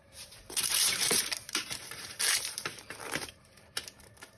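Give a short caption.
Kitchen scissors snipping through a freshly baked pizza's crisp crust and the baking paper under it, in irregular crunchy cuts with crinkling of the paper.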